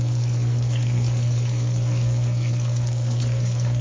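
Aquarium air pump giving a steady low hum, with the small bubbling and dripping of the sponge filter it drives.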